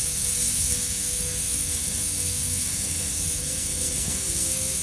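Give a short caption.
Gravity-feed airbrush spraying paint in a steady hiss, held close to the paper for fine detail work, with a faint steady hum underneath.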